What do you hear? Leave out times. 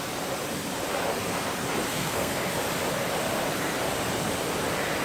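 Pressure washer jet rinsing a car wheel and tire: a steady hiss of high-pressure water spraying onto the rim, washing off the brake dust cleaner.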